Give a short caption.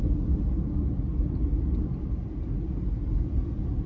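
Steady low rumble of a car driving, heard from inside the cabin: engine and tyre road noise.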